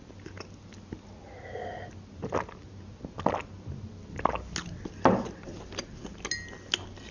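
A person drinking juice from a glass: several separate gulps and swallows with soft, wet mouth sounds.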